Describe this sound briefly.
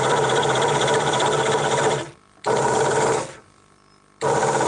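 Craftsman 22-inch scroll saw running, its reciprocating blade cutting the waste out of small eye openings in a wooden cutout.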